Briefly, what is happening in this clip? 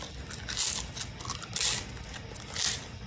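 Thin, crisp oblea wafer crunching as it is bitten and chewed.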